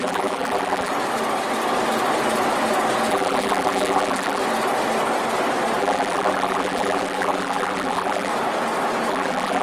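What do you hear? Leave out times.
Diesel locomotive engine running steadily under load, heard from inside the locomotive's machinery room as a loud, even mechanical drone.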